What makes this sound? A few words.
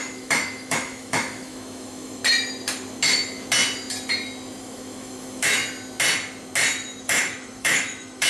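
hammer on anvil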